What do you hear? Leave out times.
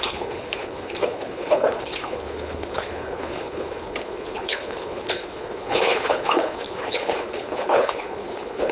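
A person eating seafood close to the microphone: chewing and biting, with many irregular sharp clicks and crackles.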